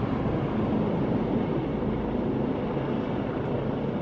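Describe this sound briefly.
Helicopter landing, its rotor and turbine making a loud, steady drone.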